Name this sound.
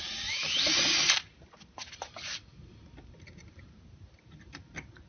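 cordless drill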